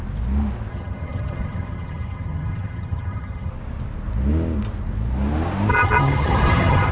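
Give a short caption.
A dark SUV's engine runs under a steady low rumble.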